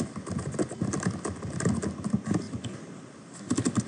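Typing on a computer keyboard: a run of rapid keystrokes, a pause of about a second, then another quick burst of keystrokes near the end.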